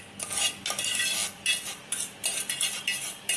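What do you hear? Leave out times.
Steel spoon scraping and clinking against a steel pot as roasted semolina and coconut are stirred into cooked jaggery, in many short irregular scrapes and clinks.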